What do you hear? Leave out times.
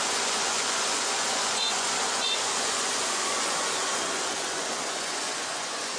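Kubota ER470 combine harvester running, a steady dense engine and machinery noise.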